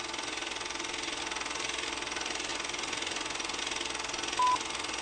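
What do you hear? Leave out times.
Steady running noise of an engine or machine.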